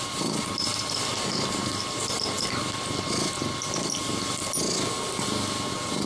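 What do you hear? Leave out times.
Domestic cat purring faintly, a soft rhythmic rumble that swells and fades with each breath.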